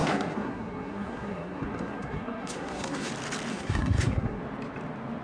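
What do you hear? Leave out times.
Person eating a crisp baked tortilla samosa.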